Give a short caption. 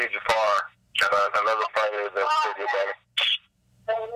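Only speech: a person talking over a conference-call telephone line, with a faint low hum heard in the pauses.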